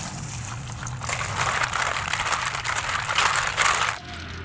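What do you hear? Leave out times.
Freshwater snails being washed by hand in aluminium pots of water.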